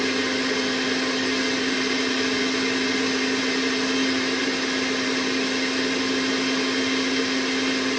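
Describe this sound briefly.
Countertop blender with a glass jug running, blending a milk-and-banana smoothie.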